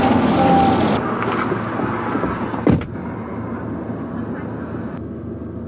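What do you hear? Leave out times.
Road noise inside a moving car's cabin.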